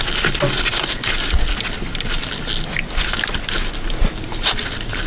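A hand rustling and scraping among wiring and engine parts while working the oil pressure sender's harness connector on a GM 6.5L diesel, with small clicks throughout. Near the end comes one sharp click, the clip letting go as the connector pops off.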